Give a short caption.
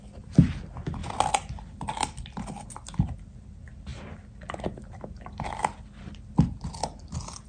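A puppy chewing and crunching a raw carrot, biting off and gnawing pieces in irregular crunches. A few of the crunches are sharper and louder.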